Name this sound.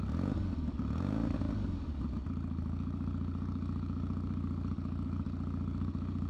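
motorcycle engine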